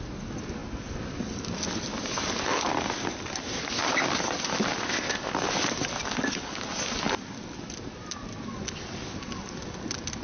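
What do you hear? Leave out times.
Freshly lit birch logs catching in an outdoor fire pit.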